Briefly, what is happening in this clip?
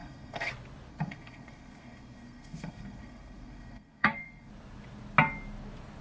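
A wooden spoon stirring and clinking in a glass mug of thick chili seasoning sauce.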